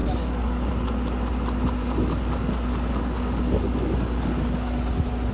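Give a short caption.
A machine's engine running steadily at idle, a constant low hum.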